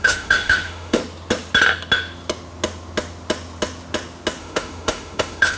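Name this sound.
hammer on anvil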